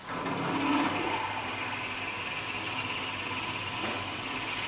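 Drill press with a twist drill cutting into a metal plate clamped in a machine vise, the cut starting about a quarter second in and running steadily, over the low hum of the machine.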